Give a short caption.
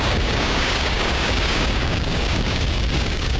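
Freefall wind rushing over a skydiver's camera microphone: a loud, steady buffeting rush with no break.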